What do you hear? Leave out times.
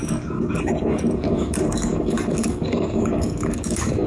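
Light metallic jingling and clicking from a boxer dog's collar as the dog moves about.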